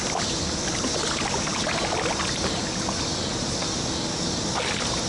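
A hooked bass splashing at the surface at the water's edge: a few short, sharp splashes over a steady rushing background.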